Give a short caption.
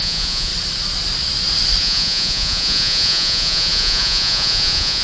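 Pad-side audio of a fuelled Falcon 9: short hisses of gas venting off the rocket during propellant loading.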